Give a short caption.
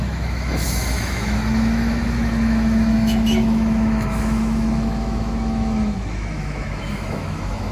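Heavy diesel engines of a semi-truck and a wheel loader running while the truck is pulled free on ice.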